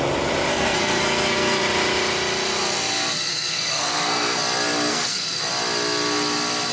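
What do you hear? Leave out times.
Motor-driven polishing wheels running as a knife and its handle are held against them.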